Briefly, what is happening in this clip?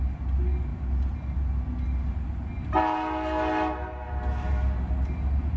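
Locomotive air horn of EMD SD60 CSXT 8714 sounding the grade-crossing signal: two long blasts, a short one.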